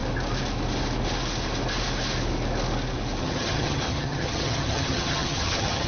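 Wind-driven heavy rain rushing against a vehicle in a severe tornadic thunderstorm, a loud, steady wash of noise with a low steady hum underneath.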